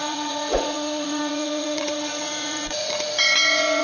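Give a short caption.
CNC router spindle running at a steady pitched whine as its bit cuts into a wooden door panel.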